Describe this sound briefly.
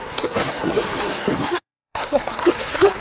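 A shallow stream flowing.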